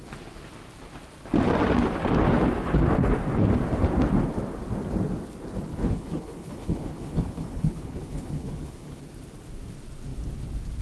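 Steady rain with a sudden clap of thunder about one and a half seconds in, rumbling on and fading over the next few seconds.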